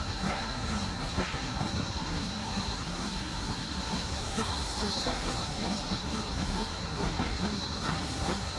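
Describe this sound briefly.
Passenger train running along the track, heard from a carriage window: a steady, loud mix of wheel-on-rail running noise and hiss.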